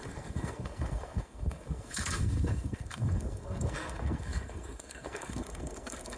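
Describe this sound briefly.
Scattered knocks and clicks as green bamboo tubes are handled and stood up in a wood fire pit, over a low rumble.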